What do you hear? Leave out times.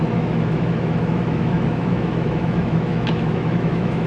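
Steady electric motor hum of a running kitchen appliance, with a couple of light clinks of tableware.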